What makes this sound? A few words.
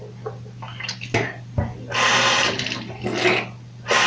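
water splash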